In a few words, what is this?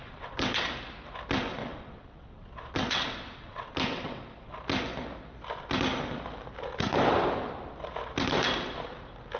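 paintball gun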